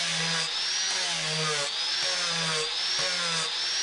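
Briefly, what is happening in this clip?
Angle grinder with a sanding disc running under load, its high motor whine wavering up and down as it grinds the saw-blade knife and its wooden handle.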